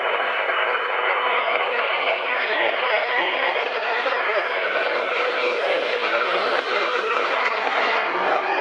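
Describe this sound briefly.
Airbus A330-300's twin Rolls-Royce Trent 700 engines at take-off thrust, a steady jet roar.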